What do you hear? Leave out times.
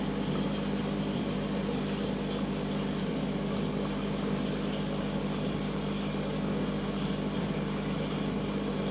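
Marine aquarium equipment humming steadily, a pump-like drone over a faint hiss of moving water and air. Late on there is one sharp click.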